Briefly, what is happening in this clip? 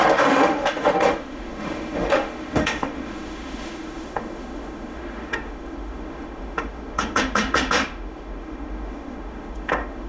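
Wooden spoon stirring salsa in a metal pot, scraping and knocking against the pot's sides.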